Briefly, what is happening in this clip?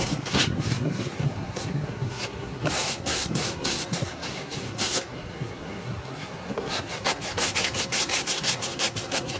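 Sanding block rubbed in quick back-and-forth strokes over the painted side of a cardboard chipboard box, knocking back a coat of antiquing cream; the strokes stop briefly a couple of times.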